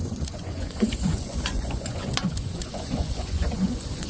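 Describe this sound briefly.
Wind on the microphone and water against a small boat's hull, a steady low rumble, with scattered light clicks and ticks throughout.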